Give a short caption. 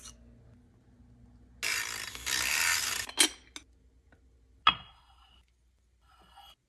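Handheld battery milk frother whisking milk into coffee in a ceramic mug.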